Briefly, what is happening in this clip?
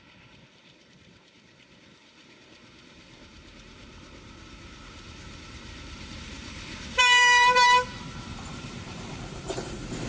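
Indian Railways diesel locomotive approaching, its sound growing steadily louder.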